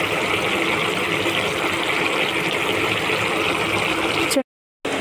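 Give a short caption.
Flat-bean (chikkudukaaya) curry simmering in a pan, a steady bubbling hiss: the curry is cooked through and is in its finishing stage.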